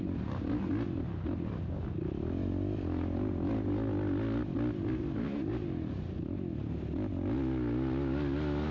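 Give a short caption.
Racing quad's engine running hard, heard close up from the machine itself, its pitch climbing and dropping again and again as the rider works the throttle.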